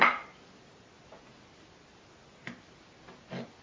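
Hands moving a steel rule and a metal 1-2-3 block on a plywood panel: a short scrape or rustle right at the start, then a few light clicks, one sharper click a little under three seconds in.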